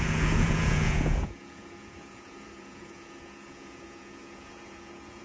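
A boat's motor and wind rumble on the microphone for about a second and a half, then cut off suddenly to a faint, steady electrical hum.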